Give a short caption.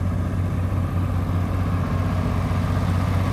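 A line of vintage farm tractors driving past one after another, their engines running low and steady, swelling and fading as each goes by.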